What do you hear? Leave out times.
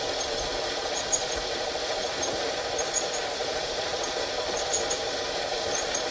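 Sony VHS video recorder running with a tape moving through it.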